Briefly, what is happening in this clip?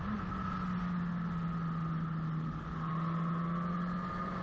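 Motorcycle engine running steadily at cruising speed, with wind rushing past the onboard camera.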